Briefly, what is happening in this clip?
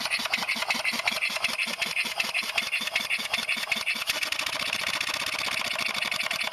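Briggs & Stratton single-cylinder engine converted to run on compressed air.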